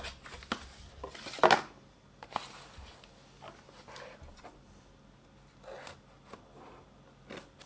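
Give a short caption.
Small cardboard product boxes being handled and opened on a desk mat: lids sliding and scraping, boxes set down with light knocks.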